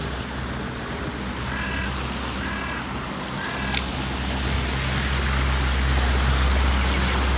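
Engine of a passing river motor cruiser running with a steady low drone that grows louder as the boat comes close. About one and a half to three and a half seconds in, a duck quacks three times, followed by a single sharp click.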